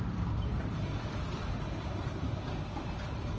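Steady street traffic noise: motorbike and car engines running and passing below, blended into an even hum with no single vehicle standing out.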